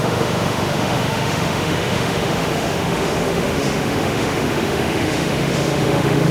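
Outdoor ambience: a steady low drone, with faint, short, high chirps or ticks about once a second.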